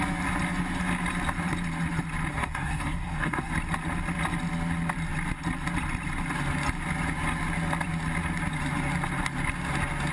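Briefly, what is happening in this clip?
Pilot FL400 dune buggy's engine running steadily as it drives across sand.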